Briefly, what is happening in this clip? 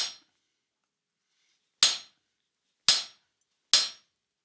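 Hand hammer striking a red-hot bar of forge-welded steel-cable billet on an anvil: single sharp blows, each ringing briefly.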